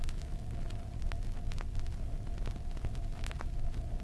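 Surface noise of a 7-inch 33⅓ rpm vinyl record playing between tracks: scattered clicks and pops from the groove over a steady low rumble and hum.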